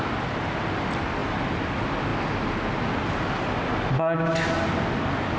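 Steady rushing background noise, with one short spoken word about three and a half seconds in.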